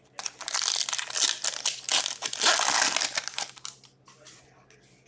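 Foil wrapper of an Upper Deck hockey card pack crinkling and tearing as it is ripped open by hand. The dense crackle lasts about three and a half seconds and dies away about three and a half seconds in.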